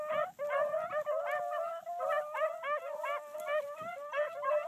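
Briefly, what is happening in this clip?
A pack of hounds baying together, many voices overlapping in an unbroken chorus of yelps and drawn-out howls.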